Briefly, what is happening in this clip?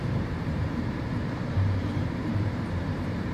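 Steady low hum of a car idling in place, heard from inside its cabin.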